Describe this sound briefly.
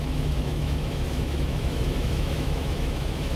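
Steady road noise inside a 1-ton truck cab on a rain-soaked highway: a low engine drone under the rushing hiss of tyres running through water and rain on the body.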